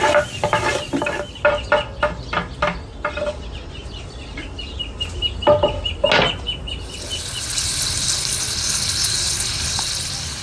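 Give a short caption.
Sliced onions frying in hot oil in a metal pan and being stirred, with a utensil clicking and scraping against the pan in irregular runs.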